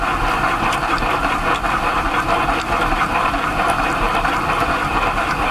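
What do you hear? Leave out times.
Dishwasher mid-wash, heard from inside the tub: water jets spraying and splashing over the dishes and the steel walls as the machine runs.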